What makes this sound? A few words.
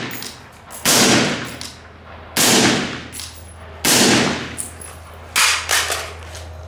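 rifle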